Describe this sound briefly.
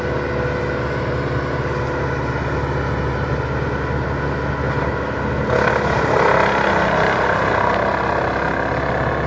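Bandit Model 1890 woodchipper, an engine of about 200 hp, running steadily under throttle.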